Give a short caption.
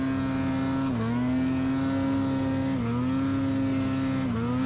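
Snowmobile engine running at steady high revs under way through deep snow.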